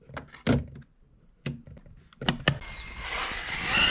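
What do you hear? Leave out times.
Clicks, knocks and rustling from handling a radio-controlled car and its pistol-grip transmitter.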